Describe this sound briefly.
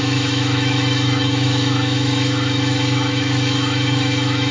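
Geared electric stirrer motor of a pot still running steadily at its top speed of 100 rpm, a steady hum. It is driving a 30 cm flat-iron paddle through a full pot of water.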